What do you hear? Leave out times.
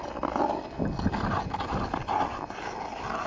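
Ice skate blades scraping and cutting across rough outdoor rink ice in uneven strokes.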